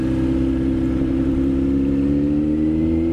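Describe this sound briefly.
Motorcycle engine running at low speed.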